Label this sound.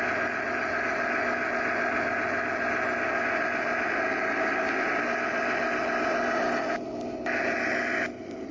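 RC tank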